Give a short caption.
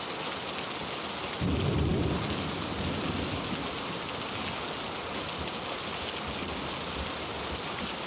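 Steady hiss of rain.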